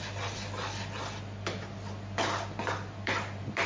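A spatula stirring and scraping thick ground plantain paste around a kadai, with several sharp scrapes against the pan in the second half. A steady low hum runs underneath.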